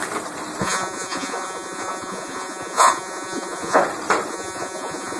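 Wooden spoon knocking against a metal frying pan as beef is chopped up in the pan: a handful of short clacks, the loudest about two and a half seconds in.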